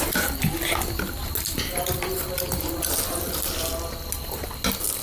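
Close, wet eating sounds: children chewing and slurping noodles, with many scattered small smacks and clicks. Faint voices in the background.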